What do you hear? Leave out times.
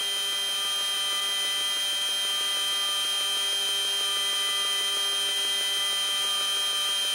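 Steady electrical hum with several constant high tones on the shuttle's downlink audio, with no voice traffic while the air-to-ground link is lost during a TDRS satellite handover.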